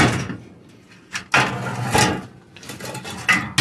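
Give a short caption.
Thin sheet-metal cover of a fluorescent shop-light fixture being pried up and lifted out, clanking and scraping against the steel housing in a series of rattles.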